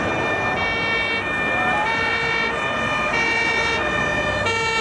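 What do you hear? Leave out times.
Emergency vehicle's German two-tone siren (Martinhorn) alternating between a high and a low note, growing somewhat louder toward the latter half as the vehicle approaches, over road traffic noise.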